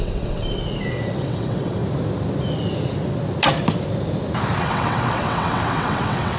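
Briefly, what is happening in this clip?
A traditional bow shot.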